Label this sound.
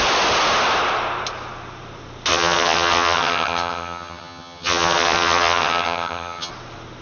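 gunshot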